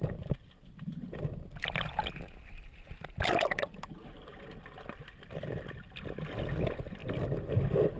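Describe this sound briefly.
Muffled water noise heard from a camera underwater: uneven sloshing, gurgling and low rumbling as a diver swims.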